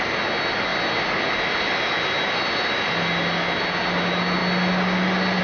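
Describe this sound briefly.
Jet roar from a British Airways Boeing 777-200ER's Rolls-Royce Trent 895 turbofans at climb power just after takeoff: a steady, loud rushing noise with a high whine.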